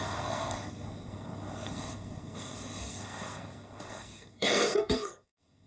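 A person coughing, two quick strokes close together near the end, over faint room tone; the sound then cuts off abruptly.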